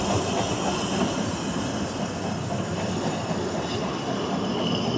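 Ffestiniog Railway narrow-gauge carriages rolling past at close range, with a steady wheel rumble on the rails. A high wheel squeal comes in about four seconds in.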